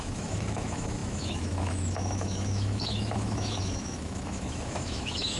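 Small birds feeding from a metal rain-gutter feeder: scattered light pecking taps, with short high chirps from the flock.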